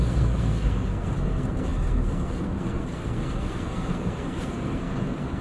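A low, steady rumble with no distinct knocks or rhythm.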